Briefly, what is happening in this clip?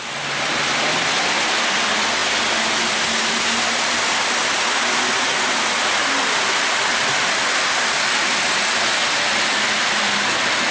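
Model train running on its track around the layout.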